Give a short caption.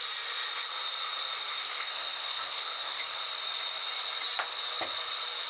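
Band sawmill running and cutting lengthwise through a log: a steady loud hiss of the blade in the wood with a constant high whine.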